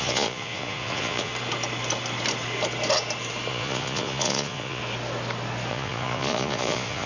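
Electric motor of a coin-operated kiddie ride running with a steady low hum as the ride rocks, with occasional clicks and knocks from the mechanism.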